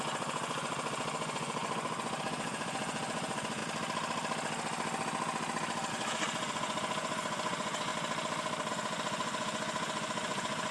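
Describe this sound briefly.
Motor of a brick-making machine running steadily, with a constant hum.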